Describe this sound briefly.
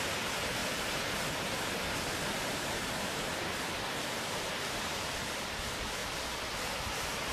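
Ocean surf breaking and washing on the shore in a steady rush, with wind buffeting the microphone in an uneven low rumble.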